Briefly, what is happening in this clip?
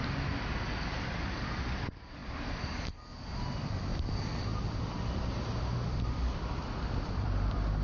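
Road traffic on a city street: cars running past.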